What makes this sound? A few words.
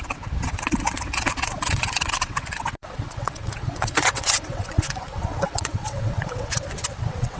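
paper handling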